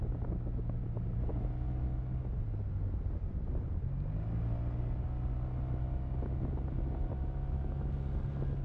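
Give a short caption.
Motorbike engine running on the move, its pitch rising and falling repeatedly as the throttle opens and closes, under a steady rush of wind over the microphone.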